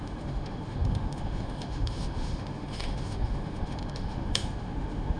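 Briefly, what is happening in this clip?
Rottweiler puppy gnawing on a plastic toothbrush.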